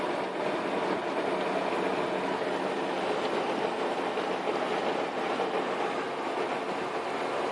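Cab noise of an old Toyota Land Cruiser on the move: steady engine and road noise.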